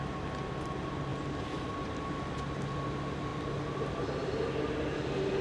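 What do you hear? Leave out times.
Electric passenger train at a station platform.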